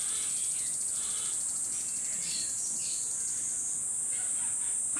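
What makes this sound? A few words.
insects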